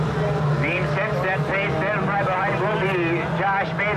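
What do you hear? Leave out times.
Several Mod Lite race car engines running at low, steady revs as the field paces slowly under caution, with nearby crowd voices over it.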